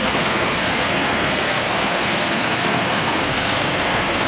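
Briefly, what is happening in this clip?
River in flood rushing through a rocky gorge: a steady, loud wash of whitewater rapids and falls.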